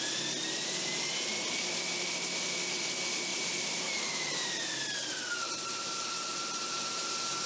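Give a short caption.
CNC lathe machining an aluminium air-rifle cylinder end.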